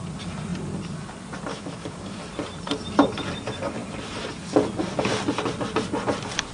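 Hands handling a sticker on an aluminium box: paper backing rustling and fingers rubbing and tapping on the metal lid, in scattered small clicks that come thicker in the second half.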